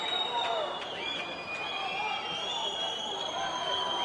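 Arena crowd murmur with long, steady whistles from the stands held over it, several overlapping, one sliding a little in pitch.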